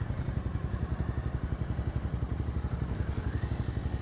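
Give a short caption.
Honda CBR300R's single-cylinder engine running steadily while the bike is ridden, its exhaust pulsing in a rapid even rhythm.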